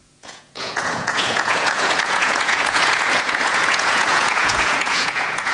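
Arena audience clapping, starting suddenly about a second in, holding steady for about five seconds, then dying away near the end.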